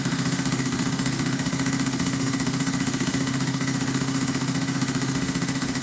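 Home-built vertical beta Stirling engine running steadily at about 1050 rpm, its carbon-graphite piston riding in a brass sleeve and its crankshaft turning stainless flywheels, making a fast, even mechanical rhythm. The piston and displacer are not yet weight-balanced, so the engine runs unbalanced.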